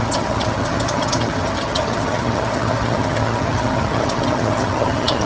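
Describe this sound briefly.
Hot deep-frying oil sizzling steadily, crackling with frequent irregular sharp pops.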